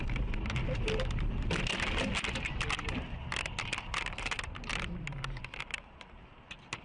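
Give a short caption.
Car crash recorded on a vehicle camera.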